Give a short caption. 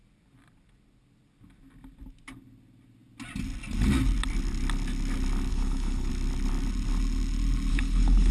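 Legend race car's Yamaha four-cylinder motorcycle engine heard from inside the cockpit: a thump and a few clicks.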